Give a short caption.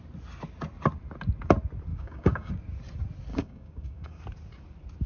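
A Shad plastic motorcycle top case being handled.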